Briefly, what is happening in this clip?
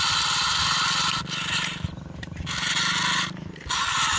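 Small electric gear motors of a remote-control toy front loader whirring as it drives and works its arm.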